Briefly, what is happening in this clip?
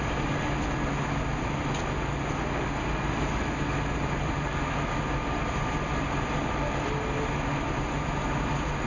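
Parked motorcoach's diesel engine idling with a steady low hum.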